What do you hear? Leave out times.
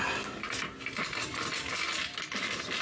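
ACDelco hydraulic floor jack being pumped by its handle to lift the car: a steady run of metallic clicks and clanks from the jack's pump and handle linkage.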